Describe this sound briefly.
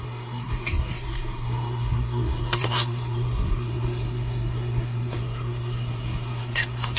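Metal ladle scraping and clinking against a large metal cooking pan as thick cooked santol-and-coconut mixture is scooped out. There are scattered clinks.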